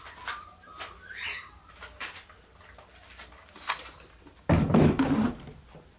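Handling noise from the brushcutter with its engine off: scattered light clicks and a few faint high chirps, then a louder clattering rustle with dull knocks about four and a half seconds in as a hand takes hold of the trimmer.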